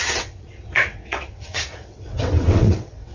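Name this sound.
cooking pot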